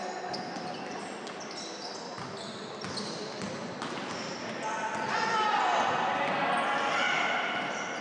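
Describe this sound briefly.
Basketball game sounds echoing in a sports hall: a ball bouncing on the hardwood court and voices shouting.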